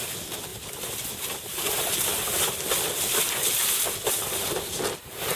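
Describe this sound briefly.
Steady wind buffeting a helmet-mounted camera's microphone, mixed with water rushing and slapping under a windsurf board moving over choppy water.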